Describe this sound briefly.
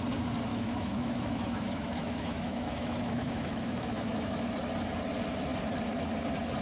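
Engine of a 1968 Chevrolet Chevelle SS drag car idling steadily.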